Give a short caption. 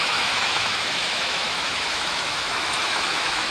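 Steady hiss of rain and running floodwater.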